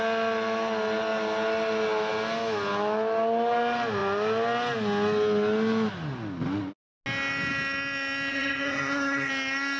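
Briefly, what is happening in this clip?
Snowmobile and snowbike engines running at high revs through powder, in several cuts.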